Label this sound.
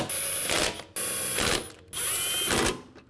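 impact wrench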